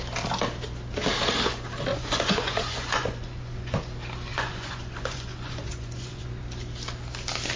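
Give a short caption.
Cardboard bulb box being handled and opened by hand: scattered clicks and taps.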